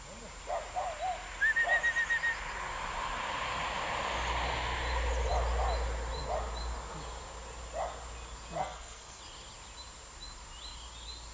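Birds chirping in the background, with a quick run of about seven short, loud call notes about one and a half seconds in. A rushing noise with a low rumble swells and fades in the middle.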